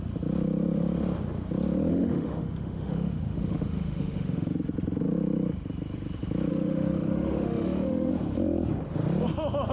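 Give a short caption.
Dirt bike engine revving up and easing off again and again as the throttle is worked on the ride.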